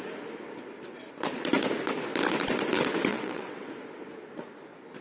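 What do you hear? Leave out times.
Aerial fireworks going off.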